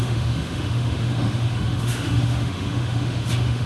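A steady low hum, with a couple of faint clicks.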